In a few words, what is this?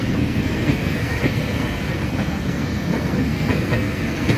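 diesel train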